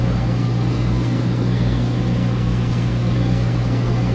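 Steady low hum at one constant pitch, with a faint rumble beneath, from running equipment.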